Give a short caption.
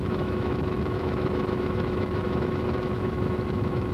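Steady helicopter engine drone heard from inside the cabin, with a constant whine over it.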